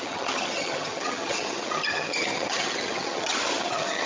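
Badminton rally: rackets striking a shuttlecock in sharp cracks, about four times, the loudest about three and a half seconds in. Between hits come short squeaks of shoes on the court mat.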